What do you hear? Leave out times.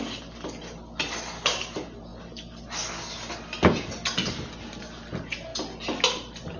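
Spoons and forks clicking and tapping on plates as people eat, with scattered light knocks.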